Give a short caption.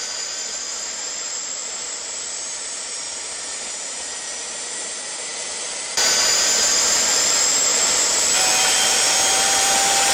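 DC-3's turboprop engine starting up: a high turbine whine rising steadily in pitch and growing louder in steps.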